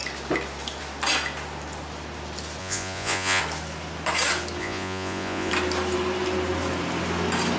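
Metal ladle pressing and scraping strained vegetables in a wire mesh strainer over a stainless steel stockpot, with several sharp clinks of metal on metal, the clearest about one and four seconds in. A low steady hum runs underneath.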